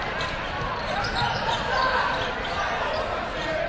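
Basketball game ambience in a gym: a ball bouncing on the hardwood court, with voices from players and spectators.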